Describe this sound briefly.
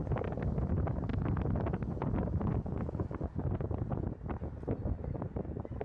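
Loud wind buffeting the microphone of a camera held out of a moving car, with road noise underneath and frequent gusty crackles.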